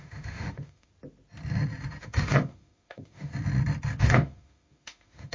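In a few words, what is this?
file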